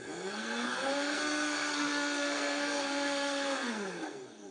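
Vitamix blender grinding rolled oats into flour: the motor spins up over about a second, runs steadily at a high whine, then winds down near the end.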